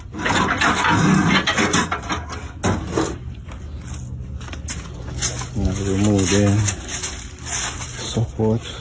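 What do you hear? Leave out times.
A handheld power tool running in two steady bursts.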